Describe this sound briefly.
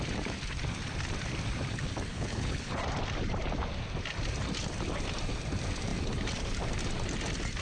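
Wind buffeting the mic of a bike-mounted action camera during a fast mountain-bike descent, over a steady rumble of tyres on dirt and gravel and frequent clatters and knocks from the Transition TR500 downhill bike over rough ground.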